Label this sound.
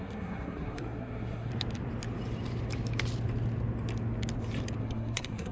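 vehicle engine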